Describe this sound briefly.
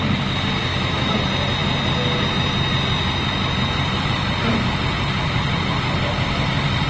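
Rollback tow truck's engine running steadily while the tilted bed unloads a pickup, with a thin constant high whine above it and a few short faint tones in the low mids.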